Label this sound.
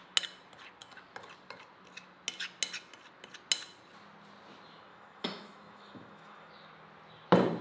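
spoon and bowl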